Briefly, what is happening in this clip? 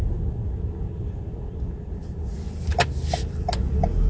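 Steady low rumble of a car driving, heard inside the cabin.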